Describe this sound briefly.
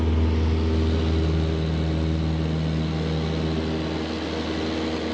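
Cessna 172N's four-cylinder Lycoming engine and propeller running at takeoff power, a loud steady drone heard from inside the cabin, through the takeoff roll and climb-out.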